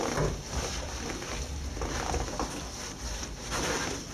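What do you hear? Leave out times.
Hands rubbing and squeezing a soaked cat's fur, working cream rinse in.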